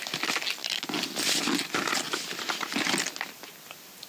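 Rustling and light clicks of handling as a Louis Vuitton coated-canvas Zippy wallet is pulled out of a handbag and turned over in the hand. The sound fades out near the end.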